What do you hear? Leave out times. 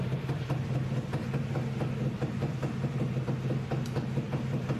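Modenas Dinamik 120 motorcycle's single-cylinder engine idling steadily in neutral, being warmed up after standing unused for a long time.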